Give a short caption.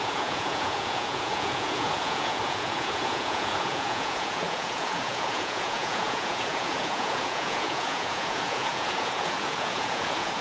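Shallow rocky stream flowing steadily, a constant rush and ripple of water.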